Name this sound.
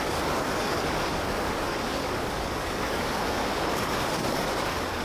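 ocean waves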